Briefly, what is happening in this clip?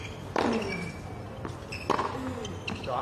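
Tennis rally.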